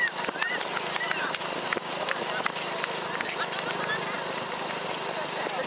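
A crowd of runners' footsteps patter on asphalt over the steady hum of a motorbike engine, with voices and high chirping calls on top.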